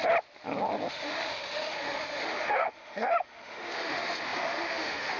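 Labrador puppy barking and yipping a few times over a steady rushing noise.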